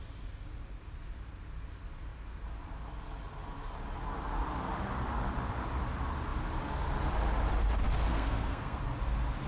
cologne, rudolfplatz, verkehr
soundmap: köln/ nrw
rudolfplatz an strassenbahnhaltestelle unter hahntorburg, an und abschwellender verkehr auf steinpflasterstrasse, morgens
project: social ambiences/ listen to the people - in & outdoor nearfield recordings